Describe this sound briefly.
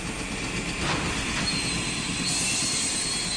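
Schelling panel saw running while it cuts a chipboard sheet.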